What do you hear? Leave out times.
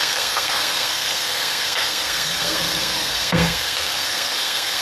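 Slices of lean pork searing in oil in a frying pan.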